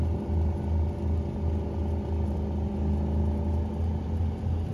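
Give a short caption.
Side-by-side UTV engine running at a steady pace while driving, heard from inside the open cab as a low, even drone.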